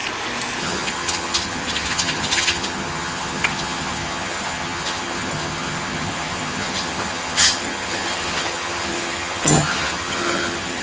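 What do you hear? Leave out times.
Water hissing and simmering in a hot frying pan.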